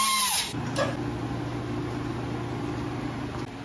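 Pneumatic die grinder on a steel roll-cage tube: a short burst with hissing air, its pitch rising and then falling as the tool spins up and winds down. A steady low hum follows.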